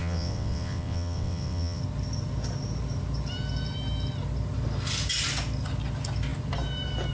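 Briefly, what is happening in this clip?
Orange tabby kittens mewing, about half a dozen short high meows spread through, while their paws and claws tap and scratch at a glass pane in sharp clicks. A steady low hum sits underneath.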